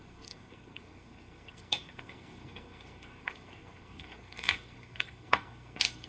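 Snow crab leg shells clicking and cracking faintly as they are handled and broken apart by hand: a few scattered sharp clicks, most of them in the last two seconds.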